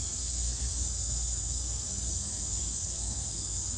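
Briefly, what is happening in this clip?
Insect chorus.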